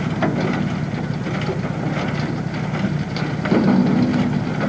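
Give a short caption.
Gold trommel wash plant running: a steady engine hum under the clatter of material turning in the rotating screen drum.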